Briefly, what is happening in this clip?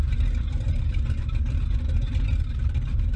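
Motorboat engine running smoothly and steadily at speed, with the wake churning and splashing just behind the boat.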